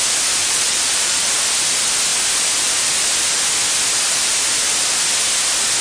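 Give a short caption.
Loud, steady hiss like static or white noise, even and unchanging, with no engine, pump or drilling sound standing out of it.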